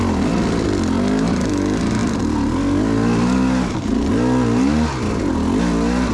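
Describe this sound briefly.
KTM 300 two-stroke dirt bike engine being ridden on a trail, its revs rising and falling continuously as the throttle is worked.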